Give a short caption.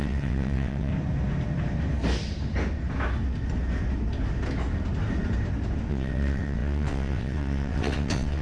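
Heritage electric tram running along street track, heard from inside the driver's cab. A steady low rumble of wheels and running gear, with short clicks and knocks now and then as the wheels run over the rails.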